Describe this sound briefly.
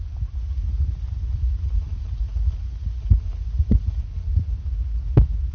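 Low, steady rumble inside a car's cabin as it drives over a rough gravel road, with a few sharp knocks from bumps in the road.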